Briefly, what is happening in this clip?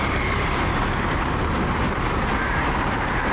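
Steady noise of passing vehicles nearby, continuous and even, with no distinct knocks or clicks.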